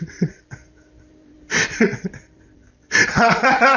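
A person laughing: a few short, quiet bursts, then about three seconds in a loud run of half a dozen quick laughs.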